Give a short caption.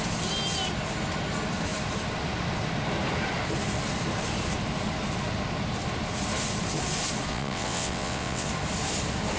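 Cabin noise of a KiHa 183 series diesel railcar running at speed: a steady low rumble of engine and wheels on rail, heard from inside the car.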